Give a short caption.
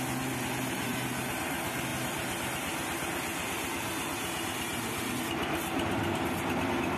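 Homemade diesel-driven band sawmill running steadily, its band saw cutting a teak log as the log is pushed through.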